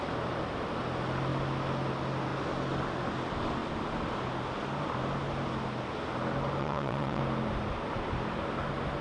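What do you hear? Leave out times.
Cars and a pickup truck driving slowly through standing floodwater: a steady wash of sloshing, splashing water and wind noise over a low engine hum.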